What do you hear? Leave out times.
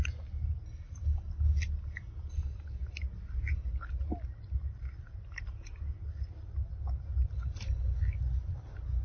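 A macaque chewing and biting into soft, juicy ripe fruit: a string of small, wet mouth clicks and smacks.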